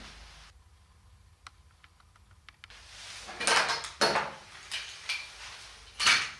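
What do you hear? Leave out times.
Hard items being handled and set down on a table: a few light clicks and a run of faint ticks.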